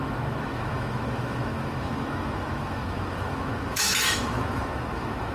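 A single sharp clatter about three and a half seconds in, a hard object striking the floor and ringing briefly, over a steady low hum.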